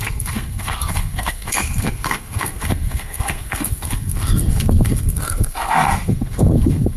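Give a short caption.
Hoofbeats of a loose horse trotting and cantering on sand footing: uneven low thuds with many small clicks.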